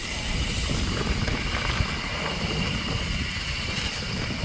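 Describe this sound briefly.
Mountain bike rolling along a dirt trail.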